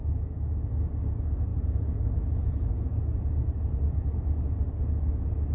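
Steady low rumble of a Tesla's cabin background noise, with a faint brief hiss about one and a half to two and a half seconds in.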